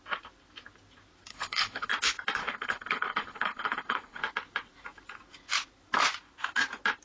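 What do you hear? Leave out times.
Small bolts being undone with a 3 mm T-handle Allen key from the stock rear fender assembly of a 2019 Triumph Speed Twin: runs of small quick clicks and scrapes as the key turns, with a few louder knocks as the bolts and the key are set down on the table.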